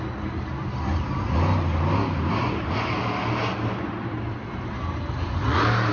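Monster truck's supercharged V8 engine revving hard in repeated surges of throttle, loudest about two to three seconds in and again near the end.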